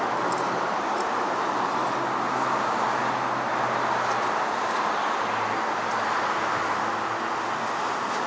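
Steady road traffic noise, a continuous wash of passing cars with a low engine hum now and then.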